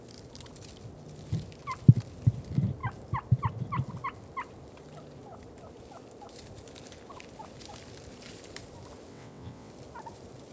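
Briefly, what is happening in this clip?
Wild turkeys calling at close range.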